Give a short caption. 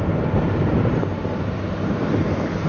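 Komatsu PC400LC-6 excavator's six-cylinder diesel engine running steadily at an even speed.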